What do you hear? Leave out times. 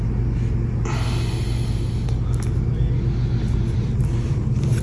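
A steady low hum.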